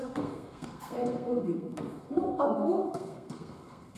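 A woman speaking quietly in a large room, with several short taps of chalk on a blackboard as she writes.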